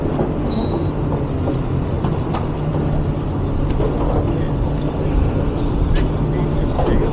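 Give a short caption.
Komatsu hydraulic excavator's diesel engine running steadily on a demolition site.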